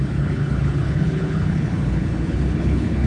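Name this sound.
lighter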